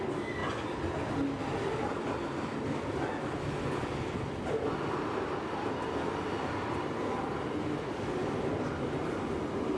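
Loaded container wagons of a long freight train rolling past on the rails: a steady, loud rolling noise of steel wheels on track.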